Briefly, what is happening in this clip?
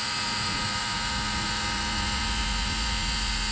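Fanttik X8 Apex cordless tyre inflator running steadily, its small electric compressor pumping air into a car tyre toward a set pressure of 42 psi, with a constant buzzing hum.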